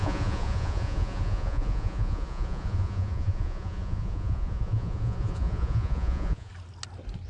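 Honda outboard motor driving the boat under way, a steady engine hum with rushing water and wind noise. It cuts off abruptly about six and a half seconds in, leaving quiet with a few light clicks.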